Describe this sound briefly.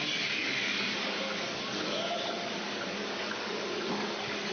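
Steady machinery din in a large milking parlour, a constant hum under an even rush of noise from the milking equipment and ventilation fans, with faint voices in the background.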